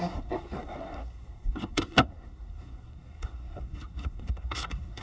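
Hand-handling noise from a boat horn being refitted to its metal mounting bracket under the dash: rustling at first, then a couple of sharp metallic clicks about two seconds in and a few lighter clicks later, over a low steady hum.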